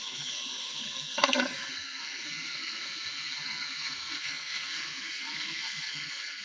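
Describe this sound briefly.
Handheld butane torch flame hissing steadily as it heats Kanthal resistance wire red hot to anneal it.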